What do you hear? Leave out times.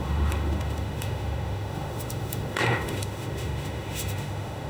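Handling noise from a plastic mantis toy being turned over in the hands and probed with a small tool.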